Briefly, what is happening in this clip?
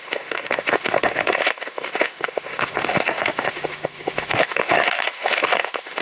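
Mountain bike riding over a dry, bumpy dirt trail, rattling and clattering in irregular clusters of sharp clicks and knocks as it rolls over bumps.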